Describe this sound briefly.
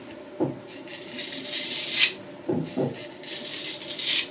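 A restored vintage Nashville Barber Supply Kaeser's No 402 straight razor scraping through lathered stubble on the neck in about a dozen short strokes, each a brief rasping hiss. The blade is freshly and keenly honed.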